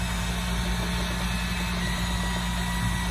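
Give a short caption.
Voron 2.2 3D printer running a print: a steady hum of its cooling fans.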